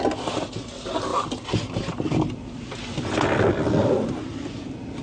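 Metal latch on a truck canopy camper's side hatch snapping open with a sharp click, followed by knocks, rattling and scraping as the hatch is swung open.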